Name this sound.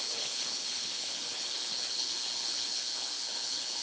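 tattoo machine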